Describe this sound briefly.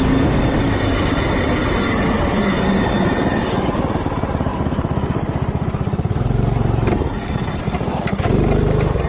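Homemade trike's engine running under a rider, its pitch rising and falling as the throttle opens and closes.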